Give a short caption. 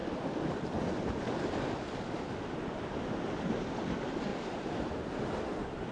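Sea surf washing over and around low shoreline rocks, with wind buffeting the microphone.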